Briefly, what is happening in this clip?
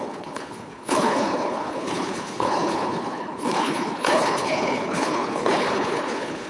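Tennis ball strikes and bounces on an indoor hard court.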